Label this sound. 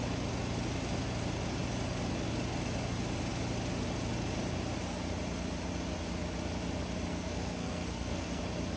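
small engine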